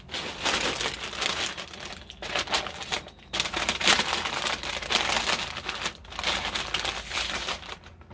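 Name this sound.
paper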